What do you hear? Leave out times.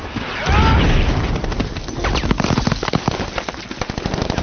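Film battle soundtrack: a rapid, continuous clatter of gunfire.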